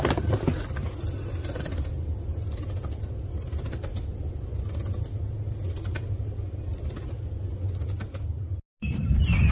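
Soft rustling and small clicks of sleeping-bag and hammock fabric as a person settles in, then a faint, steady low rumble. After a sudden break near the end, the low rumble is louder and a bird chirps briefly.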